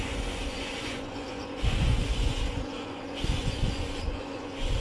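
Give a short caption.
A few rubbing, scraping noises in bursts, about four of them, over a steady electrical hum.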